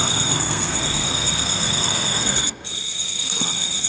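Crickets trilling steadily in a high, pulsing tone over low background rumble; the rumble drops away suddenly about two and a half seconds in, and there is one faint click shortly after.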